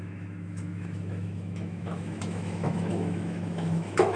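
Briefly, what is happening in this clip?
Hyundai traction elevator car running with a steady hum as it travels.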